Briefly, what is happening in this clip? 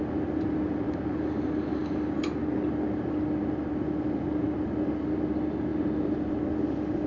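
Steady mechanical hum holding one constant low tone.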